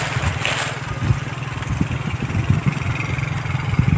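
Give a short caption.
A steady low hum of a small engine running.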